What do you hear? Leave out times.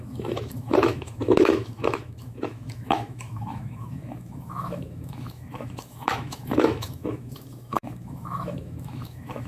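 Close-up crunching bites and chewing of hard, brittle white sticks.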